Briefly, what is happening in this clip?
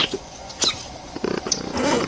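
A litter of 23-day-old Boston Terrier puppies giving short whines, several times, amid many small clicks and rustles as they squirm together.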